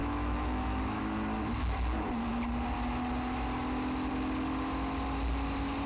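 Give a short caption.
Aston Martin DBR1 tribute race car's engine at speed, heard from on board, its pitch climbing under acceleration and dropping several times at gear changes and lifts for corners. A heavy wind rumble from the open cockpit sits under it.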